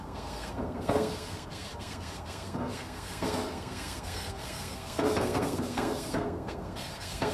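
Paper towel rubbing over a flat-top griddle's steel cooktop, scrubbing it clean in uneven back-and-forth strokes, some louder than others.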